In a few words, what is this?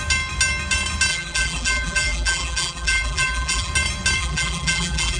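crossing bell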